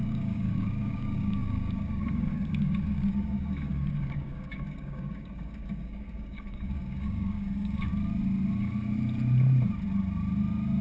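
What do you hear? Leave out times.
Kawasaki sport motorcycle's engine running under way at low speed.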